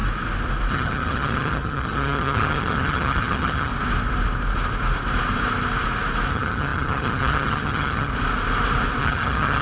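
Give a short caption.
Motorcycles riding in a group, engines running steadily under a constant rush of wind over the microphone.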